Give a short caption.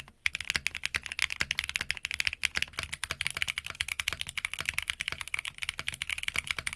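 Continuous fast typing on an Arc60 60% mechanical keyboard, the keys clacking in a dense stream with a few brief gaps. It is heard first with Roselles switches on a POM plate.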